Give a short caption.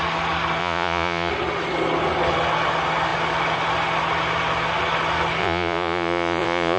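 An electric immersion (stick) blender runs steadily in a tall plastic cup of runny egg-and-oil mayonnaise mix.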